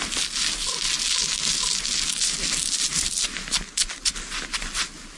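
Crisp crackling and crinkling close to the microphone, like gloves and gear being handled in hard frost, with three sharp clicks about four seconds in.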